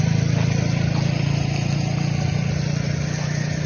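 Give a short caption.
A motor vehicle drives past on the road.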